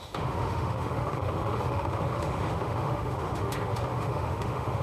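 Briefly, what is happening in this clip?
Hwazhak pellet stove running: a steady low fan hum with scattered crackles and clicks from the fire.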